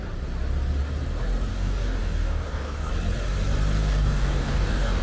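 A motor vehicle's engine running close by on a street, its low hum growing louder.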